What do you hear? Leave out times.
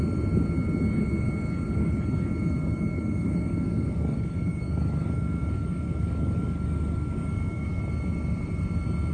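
Helicopter heard from on board, running steadily: a constant low rumble of engine and rotor with thin steady high tones above it.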